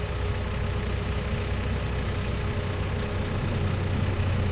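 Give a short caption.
Telescopic handler's engine idling steadily as it holds a load on its forks.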